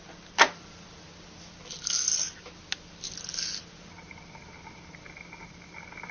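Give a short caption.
Scattered sharp clicks and short metallic rattles and scrapes from handling a manual coffee grinder.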